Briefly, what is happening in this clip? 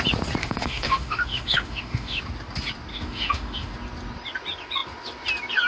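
Young chickens, about 10 to 11 weeks old, peeping and clucking in short calls, with scattered sharp taps among them.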